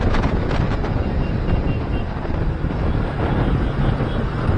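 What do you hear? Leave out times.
Wind rushing and buffeting across the microphone of a motorcycle riding at speed, with engine noise underneath.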